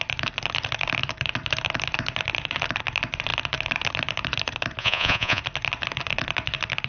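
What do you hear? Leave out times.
Continuous fast typing on a QK65 mechanical keyboard with stock, unlubed 67g Tangerine linear switches in a POM plate, under GMK keycaps. The keystrokes come as a dense, even stream of sharp clicks.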